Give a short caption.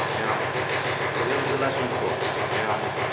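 Steady mechanical running noise from the vacuum coating chamber's pumps during the aluminizing run, with no breaks.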